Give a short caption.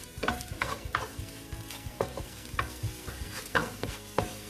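Chopped garlic sizzling in hot oil in a nonstick frying pan.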